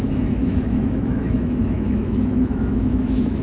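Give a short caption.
Steady low rumble with a constant hum, unchanging throughout.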